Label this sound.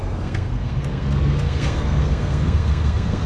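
car engine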